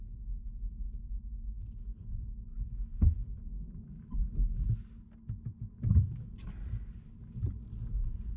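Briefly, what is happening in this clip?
Inside an electric car's cabin.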